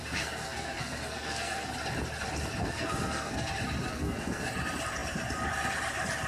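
Erin TD125T (Fintec 540) mobile screener running, its Deutz diesel engine and conveyors droning steadily while stone rattles off the belt. From about two and a half seconds in, a vehicle's reversing alarm beeps about once every three-quarters of a second.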